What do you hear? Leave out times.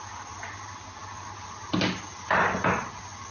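Gas stove igniter clicking rapidly, about fourteen clicks, as a burner is lit.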